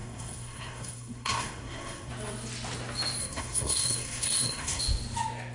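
Courtroom room noise over a steady electrical hum: a single knock about one and a half seconds in, then a run of irregular knocks and shuffling handling noises in the middle.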